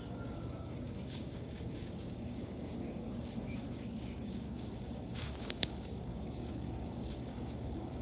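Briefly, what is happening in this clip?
Crickets chirping, a continuous rapid high trill, over a low background rumble.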